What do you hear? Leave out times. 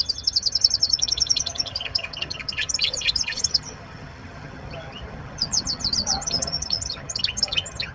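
Spanish Timbrado canary singing.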